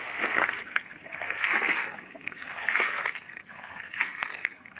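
Footsteps wading through shallow floodwater and wet grass, a splashing swish with each stride, about one a second.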